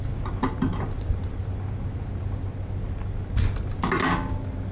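Double-sided tape being handled: faint rustling, a knock about three and a half seconds in, then a short, louder crackle of tape just after.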